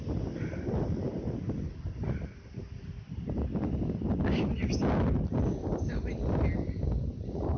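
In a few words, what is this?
wind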